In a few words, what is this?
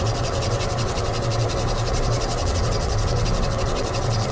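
brush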